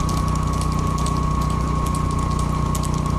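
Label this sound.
vehicle engine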